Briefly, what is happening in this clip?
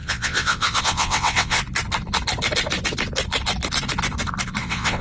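Close-miked crunching and chewing of fresh cayenne peppers, bitten and chewed one after another in quick, regular crisp crunches.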